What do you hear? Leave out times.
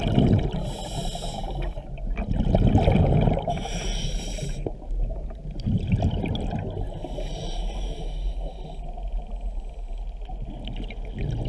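A scuba diver entering the water from a boat.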